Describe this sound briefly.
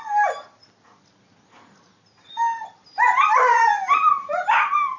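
Alaskan Malamute puppy whining and yowling in bouts of high, wavering cries.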